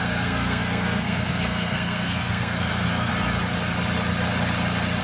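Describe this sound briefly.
Water pump for the fishing pond running steadily, a constant low mechanical hum.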